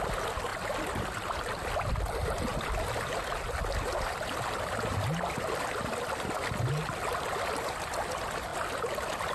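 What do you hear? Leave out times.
Fast stream water rushing around a terracotta jug held in the current to fill.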